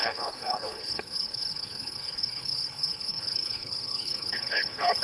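Insects chirping steadily in a high-pitched, rapidly pulsing trill.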